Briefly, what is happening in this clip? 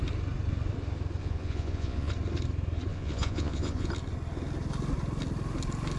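Motorcycle engine running steadily on the move, with many small clicks and rattles over it.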